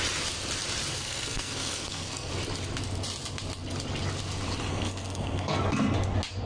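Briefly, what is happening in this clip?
Water poured into a hot wok of fried fish head and vegetables, sizzling and fading as the liquid cools the oil.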